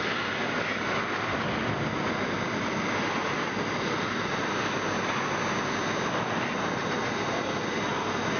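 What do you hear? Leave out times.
Steady loud noise in an indoor ice hockey rink during play, with a few brief shouts from the players or spectators.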